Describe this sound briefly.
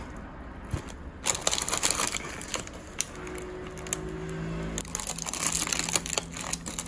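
Paper food wrappers and a cardboard takeaway box being handled and opened: repeated crinkling and rustling of paper, with a couple of sharp taps.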